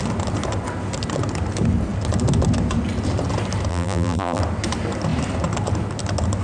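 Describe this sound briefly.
Laptop keyboard typing: a faint, irregular run of quick key clicks.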